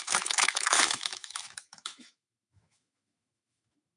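Foil wrapper of a 2021-22 Upper Deck Series 2 hockey retail pack being torn open and crinkled by hand: a dense crackling for about the first two seconds.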